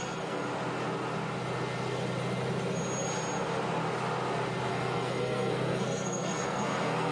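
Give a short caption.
Sound module of a Liliput model Matisa tamping machine playing the recorded engine of the original tamper through the model's small speaker.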